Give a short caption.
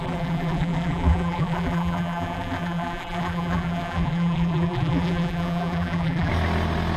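Two-stroke racing kart engine at racing speed, its pitch climbing and dropping again and again as it accelerates and brakes through the corners.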